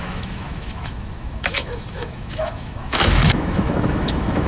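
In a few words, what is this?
car door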